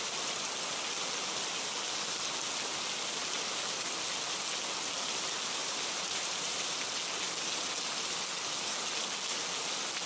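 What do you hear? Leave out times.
Steady rain: an even hiss with fine patter that holds at one level throughout.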